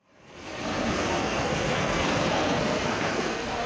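Small waves washing onto a beach, a steady surf hiss that fades in over the first second, with wind on the microphone.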